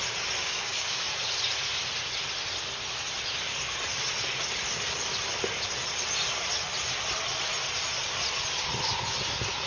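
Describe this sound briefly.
A huge flock of common starlings coming in to roost, their calls and wingbeats making a dense, continuous hissing chatter.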